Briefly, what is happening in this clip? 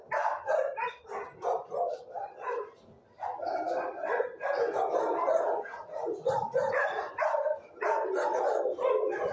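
Dogs barking almost without pause in shelter kennels, the barks loud and overlapping.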